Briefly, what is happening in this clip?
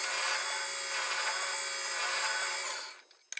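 Metal lathe running, turning down a brass bar: a steady machine whine made of several fixed pitches.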